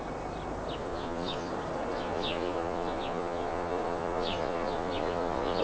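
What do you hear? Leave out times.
Small birds chirping in many short, irregular high notes over a steady hiss with a low hum.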